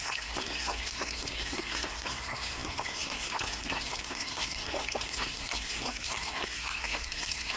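Food sizzling on an electric grill: a steady hiss with irregular small pops and spits of fat.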